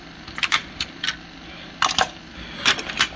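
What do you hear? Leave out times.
Small die-cast model cars being handled and set down: a few sharp, light clicks of metal and plastic, coming in rough pairs, over a faint steady hum.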